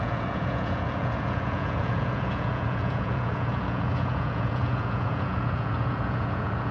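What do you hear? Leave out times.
Tractor engine running steadily as it pulls a New Holland round baler through a hay windrow, the tractor and baler growing louder as they draw closer.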